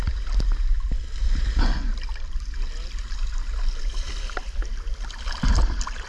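Seawater sloshing and splashing around a camera held at the water's surface, over a steady low rumble from a panga's outboard motor running close by. One louder slosh comes near the end.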